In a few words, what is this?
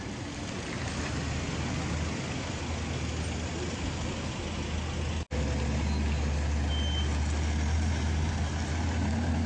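engine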